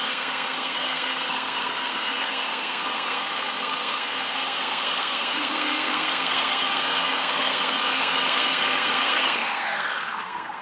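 Electric stand mixer with a wire whisk running at high speed, beating egg whites to a stiff foam for meringues: a steady whir with a faint whine. Near the end the motor is switched off, its pitch sliding down as it winds to a stop.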